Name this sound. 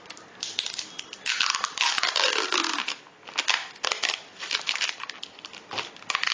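plastic wrap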